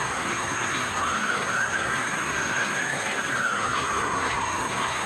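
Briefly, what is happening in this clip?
Emergency vehicle siren in a slow wail, over a steady hiss. Each cycle rises quickly, holds high.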